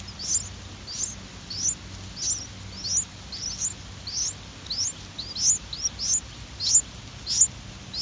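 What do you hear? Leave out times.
Yellow-vented bulbul nestlings begging.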